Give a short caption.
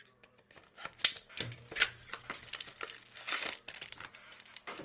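Crinkling of a foil trading-card pack wrapper and hands handling cards.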